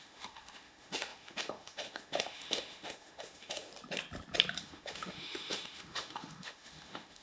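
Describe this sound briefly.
A Doberman eating crumbled dog cake from a plate: irregular, wet chewing, biting and smacking noises.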